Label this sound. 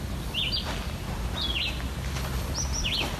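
bird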